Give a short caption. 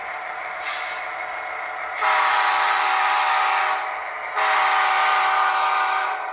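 Soundtraxx Tsunami2 sound decoder in an HO-scale SD70ACe, playing a diesel prime mover through a small round speaker.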